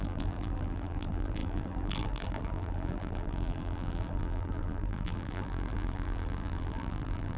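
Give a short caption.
Fishing boat's engine and gear running steadily while a longline is hauled in over the rail.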